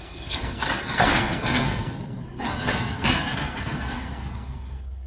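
Freight train boxcars rolling slowly past, steel wheels clattering and clanking in two bursts about two seconds apart, over a steady low rumble.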